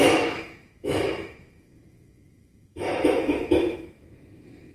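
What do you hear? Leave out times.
A person blowing hard breaths into a rubber balloon to inflate it, about eleven strong puffs at uneven intervals, each starting sharply and fading away, with quiet pauses between.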